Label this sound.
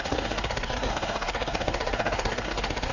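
gunfire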